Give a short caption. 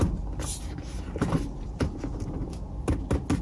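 Short-throw shifter in a Honda S2000's six-speed manual gearbox being moved by hand through the gates: a run of irregular clicks and clunks as the lever engages each gear.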